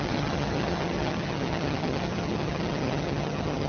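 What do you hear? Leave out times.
Autorack freight cars rolling past at close range: a loud, steady rumble of steel wheels on the rails with some clickety-clack.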